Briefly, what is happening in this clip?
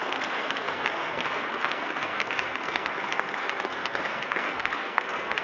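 A concert audience applauding steadily and continuously, a dense sustained wash of many hands clapping.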